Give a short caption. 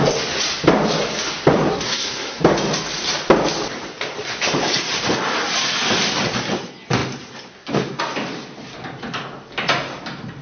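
A large cardboard box being carried and handled through a door and along a corridor: knocks, clunks and scraping of the box and doors.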